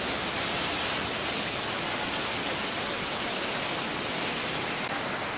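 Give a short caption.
Floodwater of a swollen, muddy river rushing past in a steady, unbroken wash of churning rapids.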